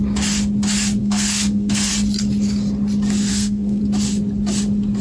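Paintbrush swishing chalk paint onto a dresser in repeated strokes, about two a second, over a steady low hum. Both cut off suddenly near the end.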